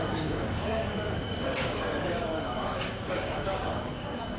Heraklion, downtown, back street - street off the main tourist track
a narrow, back street with small cafes, locals sitting at tables, talking and playing backgammon. recorded close to a broken, noisy intercom.
Heraklion, Greece, 28 September 2012